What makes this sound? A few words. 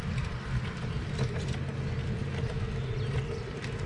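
bicycle ride noise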